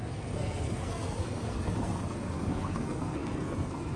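City street ambience: a steady low rumbling noise, with no single sound standing out.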